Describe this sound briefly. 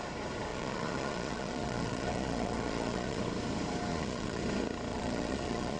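Eurocopter EC155B helicopter flying low, its main rotor and twin turboshaft engines running steadily.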